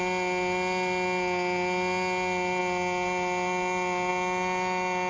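Raduga R10R 10 cc glow-plug model aircraft engine running at a steady, high, unchanging speed and driving its propeller, held at open throttle for running-in.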